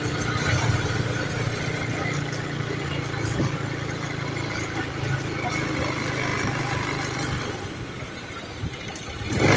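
A motorcycle engine running steadily at low speed, with people's voices mixed in. The engine sound fades about seven and a half seconds in, and a louder rush of noise rises near the end.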